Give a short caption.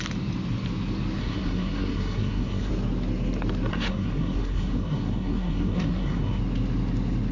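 Car running steadily.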